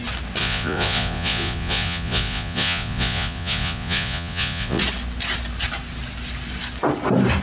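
A cloth rubbed along the steel blade of an usuba knife in quick, even wiping strokes, about three to four a second. Near the end a hand-held shower sprayer starts spraying water over the blade, a steady hiss much louder than the wiping.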